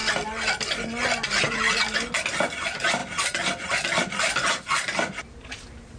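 Curved iron blade scraping and knocking over a fire-singed chicken on a bamboo tray, a rapid, uneven run of scraping strokes that stops about five seconds in.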